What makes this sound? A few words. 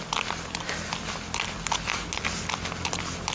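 breathing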